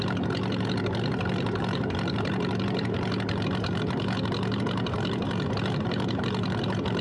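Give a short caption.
Ford 5.0 L 302 V8 idling, heard right at the tailpipe, its exhaust pulsing steadily against a rag held over the pipe. This is a rag test for a burnt exhaust valve: a rag sucked back into the pipe would show it, and the owner is pretty sure one cylinder has a burnt valve.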